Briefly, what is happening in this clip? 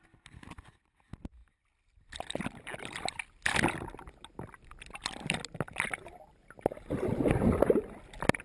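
Water sloshing and gurgling in irregular surges, heard through a camera held just under the surface beside a boat.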